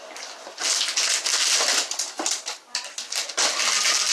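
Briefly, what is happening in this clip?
Crinkling and rustling of a costume and its packaging being handled, in several bursts with a few sharp clicks.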